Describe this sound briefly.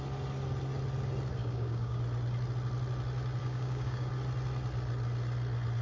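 Snowmobile engine running steadily while towing two snow tubes on rope.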